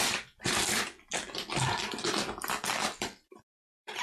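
Crunching and crackling of parcel packaging being forced open by hand, in short irregular bursts; the parcel is hard to open.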